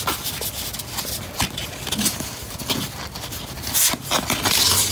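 Trading cards being slid and shifted against one another in the hand: faint papery rustles and soft clicks, a few sharper ones about four seconds in.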